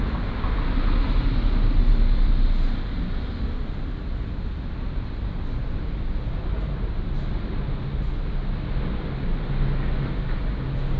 At the airport, Aircraft flying through, Traffic Sound